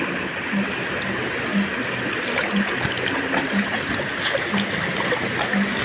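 Water trickling and dripping as a cast net is hauled up out of shallow floodwater, with small splashes and drips growing more frequent from about two and a half seconds in. A soft low pulse repeats about once a second underneath.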